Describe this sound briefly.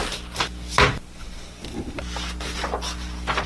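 Thin plastic bags crinkling and tearing as plastic model-kit runners are unbagged and handled.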